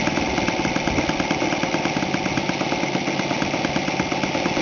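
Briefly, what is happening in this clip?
Thunder Tiger 91 model-airplane glow engine idling steadily on the ground with a big propeller.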